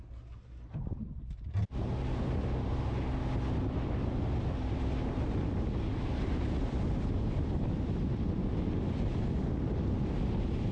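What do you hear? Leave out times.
Boat under way: an Evinrude outboard engine running steadily, with wind on the microphone and water rushing past the hull.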